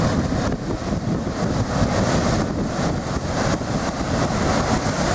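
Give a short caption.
Steady rush of large storm-swell surf and whitewater, with wind buffeting the microphone and thickening the low end.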